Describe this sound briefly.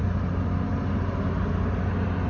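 A 5000 CFM desiccant dehumidifier running at full power, a steady mechanical drone with a strong low hum and a faint whine above it.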